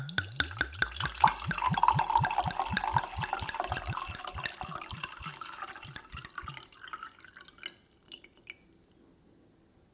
wine pouring 77mel 190213
Pouring liquid from wine bottle into glass.
liquid, wine, pouring, glass